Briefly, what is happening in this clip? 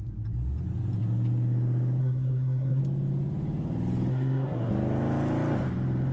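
Straight-piped, header-equipped Dodge Charger V8 on an E85 flex-fuel tune, accelerating hard. The revs climb and drop back through several upshifts, with a sharp crack at two of the shifts.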